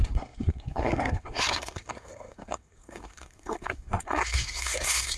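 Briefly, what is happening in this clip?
Irregular clinks and scrapes of a ladle working in a pot of chicken gravy, with some sloshing of liquid, as the cooked chicken pieces are lifted out.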